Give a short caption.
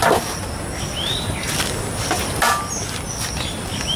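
Raw goat meat pieces set down into an aluminium tray, landing with three knocks.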